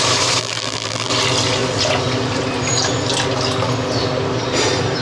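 Mutton stock (yakhni) poured from a pot into a pan of fried mutton and masala: a steady liquid pour, a little louder for the first two seconds.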